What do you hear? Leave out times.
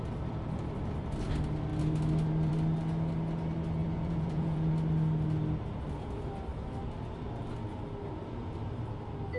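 Inside a Mercedes-Benz Citaro C2 LE city bus: scattered rattles and clicks over a low running noise.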